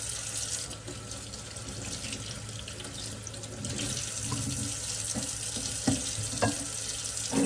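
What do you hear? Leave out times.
Kitchen faucet running into a stainless steel sink as dishes are hand-washed and rinsed, the water hiss growing louder in several stretches as it splashes off the dishes. Several sharp clinks and knocks of dishes and utensils against the sink.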